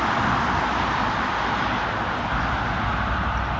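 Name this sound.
bird flock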